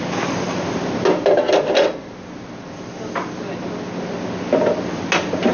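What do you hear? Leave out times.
Metal denture flask halves clinking and knocking against a stainless steel tank as they are set into a stream of running water to flush out the wax, over a faint steady hiss.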